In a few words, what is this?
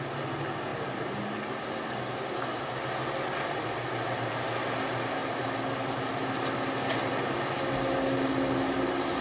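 surf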